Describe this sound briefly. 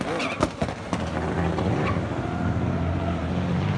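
A drift car's BMW S50 straight-six revs hard under a rapid string of exhaust pops and crackles, with tyres squealing.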